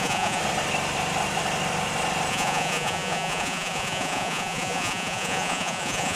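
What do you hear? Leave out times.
Steady mechanical hum of a Kyocera TASKalfa photocopier running.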